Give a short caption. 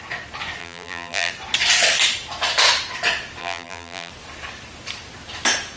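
Irregular metallic clinks and ticks of a hand driver working the timing-belt tensioner's two small M6 bolts as they are snugged down, a few sharper clinks standing out.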